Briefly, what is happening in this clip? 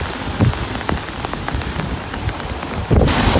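Steady rain on a wet street with scattered drop ticks, and the tyres of passing cars hissing on the wet road.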